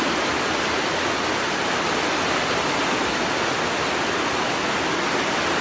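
Fast river rapids rushing over boulders: a steady, unbroken whitewater roar.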